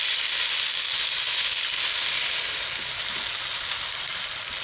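Takoyaki batter sizzling as it is poured into the hot, oiled wells of a takoyaki pan. The sizzle is loudest at the start and fades gradually as the pan fills.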